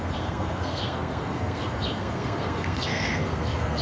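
A small bird chirping over and over in short high notes, about two a second, over a steady outdoor background noise.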